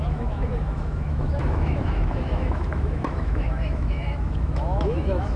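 Voices talking over a steady low rumble, with one sharp knock about three seconds in.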